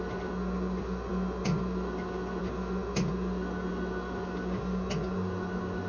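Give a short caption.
Sewing machine stitching small fabric appliqué flowers down at their centres: a steady motor hum with occasional sharp clicks scattered through it.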